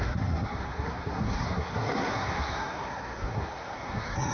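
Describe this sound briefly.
Labrie Automizer automated side-loader garbage truck at work: engine running and revving as it moves up and drives the lifting arm, with a string of knocks and clanks as a trash cart is gripped and dumped.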